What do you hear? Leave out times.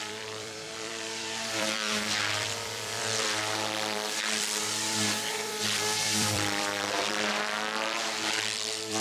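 Electric SAB Goblin 420 RC helicopter flying aerobatics: a steady whine from the brushless motor and drive under the rotor sound, with repeated swells of blade whoosh as it flips and passes.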